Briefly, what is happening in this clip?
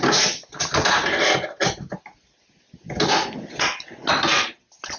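Parts of a plastic computer case and its metal shield being handled and fitted together during reassembly: several short bursts of clattering and knocking with quiet gaps between.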